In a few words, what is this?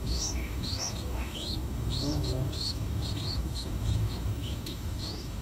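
bird chicks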